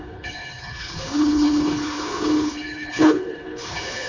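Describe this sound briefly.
Steam locomotive No. 126 blowing its whistle in the grade-crossing pattern, two long blasts, a short one and a long one, with steam hissing around the blasts. A bell rings steadily with regular strokes throughout as the engine rolls through the crossing.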